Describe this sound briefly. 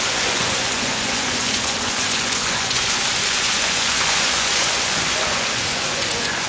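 Steady hiss of rain falling on flooded streets and standing water.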